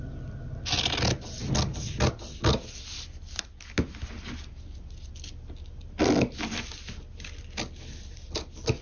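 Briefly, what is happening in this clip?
Fabric scissors snipping through interfaced fabric, with rustling, scraping and handling of fabric pieces on a cutting mat: a scatter of short sharp clicks and rustles throughout.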